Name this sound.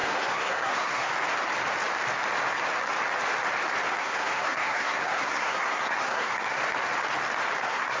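audience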